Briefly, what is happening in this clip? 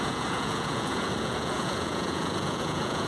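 Diesel city buses running at a bus stop amid street traffic.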